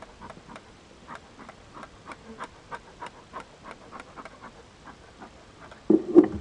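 Bee smoker's bellows squeezed rapidly, a quick series of short puffs of air, about three or four a second. A louder clunk comes near the end.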